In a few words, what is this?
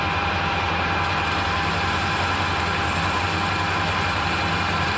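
lathe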